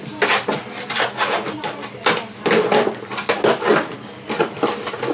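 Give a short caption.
Empty plastic milk jug crackling and knocking irregularly as a dog bites it and shoves it along the floor with its muzzle.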